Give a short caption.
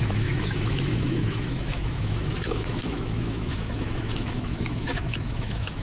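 Eating sounds: chewing, with small clicks and smacks as fingers pick rice and pork off a metal plate. Under them is a steady low outdoor rumble with occasional short bird chirps.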